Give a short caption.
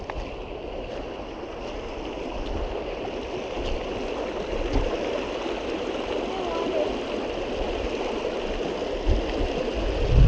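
Shallow mountain creek rushing over rocks in riffles, a steady rush that grows gradually louder.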